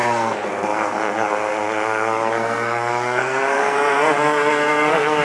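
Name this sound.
kart engine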